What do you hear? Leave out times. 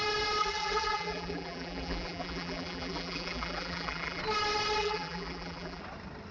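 Darjeeling Himalayan Railway toy train's locomotive sounding three blasts on its horn.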